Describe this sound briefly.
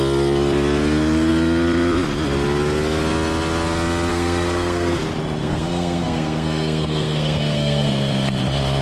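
Pit bike engine ridden hard around a track. The engine note climbs in pitch over and over.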